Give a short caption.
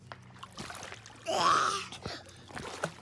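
Pool water splashing and sloshing close to the microphone.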